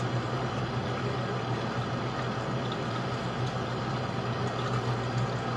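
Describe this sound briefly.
Kitchen tap running steadily into a metal mesh strainer of dried hibiscus flowers as they are stirred and rinsed, with a couple of faint clicks of the spoon against the strainer.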